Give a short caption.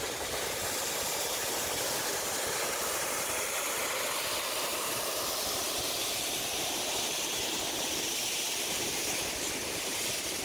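Ocean surf.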